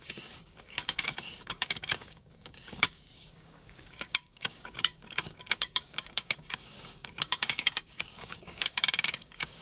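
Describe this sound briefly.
Manual ratcheting pipe threader being run in reverse to back the die head off a freshly threaded galvanized pipe end.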